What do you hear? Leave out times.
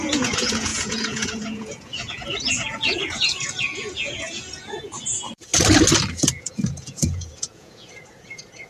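Young pigeon squabs giving many short, high squeaking chirps in quick runs.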